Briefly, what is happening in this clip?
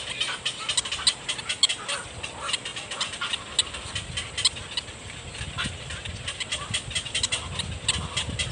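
Black-crowned night heron chick begging at the nest with a rapid run of short clicking calls while the adult feeds it, over a low rumble that comes and goes.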